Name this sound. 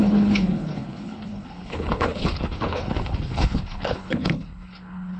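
welder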